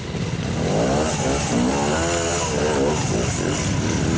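Classic trials motorcycle engine revving up and down several times as the bike climbs out of a stream section, the pitch rising and falling with each twist of the throttle.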